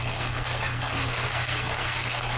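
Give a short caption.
Small yellow foam Nerf Rival balls being emptied from a thin plastic bag into a large plastic hopper: a continuous light patter of many small ticks, mixed with the crinkling of the bag.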